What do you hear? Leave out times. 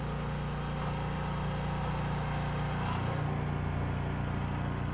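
Engines of a small asphalt roller and road-repair machinery running steadily.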